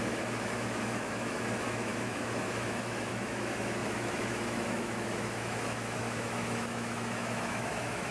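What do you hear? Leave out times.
Kohler diesel generator set running steadily, its John Deere 4045 four-cylinder turbo-diesel engine held at a constant 1800 rpm with an even low hum.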